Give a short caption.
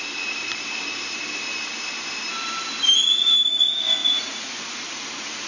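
New York City subway train pulling into a station and braking, with steady rumbling and high squealing from the wheels that shifts in pitch.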